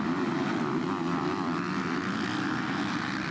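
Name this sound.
motorcycle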